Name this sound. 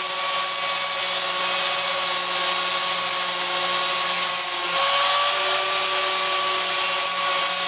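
angle grinder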